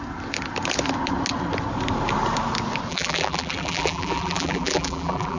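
Irregular sharp crackles and crinkles as a toddler eats crisps: crunching and the rustle of the snack.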